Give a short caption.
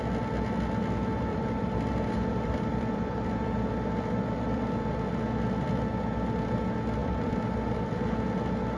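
Laser cutter running as it cuts a wooden sheet: a steady mechanical drone with a steady whine over it.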